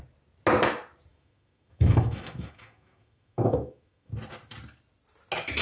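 Tools and a coil of metal wire being handled and set down on a wooden tabletop: a string of separate knocks and clatters, the loudest about two seconds in.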